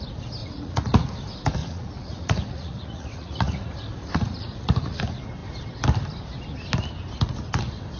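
Basketball bouncing on a hard outdoor court: irregular sharp thuds as the ball is dribbled, roughly one every half second to a second.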